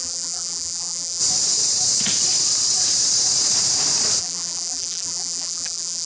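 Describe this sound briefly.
Steady, high-pitched chorus of insects droning without a break, with a few faint clicks.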